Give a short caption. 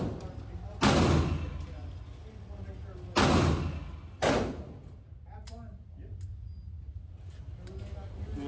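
Gunshots in an indoor shooting range: about fourteen sharp reports at uneven intervals, each with a short echo off the range walls. Among them is a Taurus Tracker .357 Magnum double-action revolver being fired.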